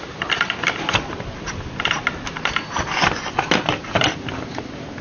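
Clicks, taps and clatter of a hard-plastic toy dough extruder car being handled: dough pressed into its hinged chamber and the plastic body swung shut. The clicks come in quick irregular clusters for about four seconds, with one more tap near the end.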